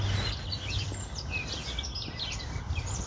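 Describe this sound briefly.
Birds chirping: many short, overlapping chirps throughout, over a faint low rumble.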